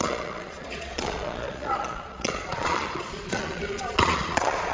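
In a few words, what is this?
pickleball paddle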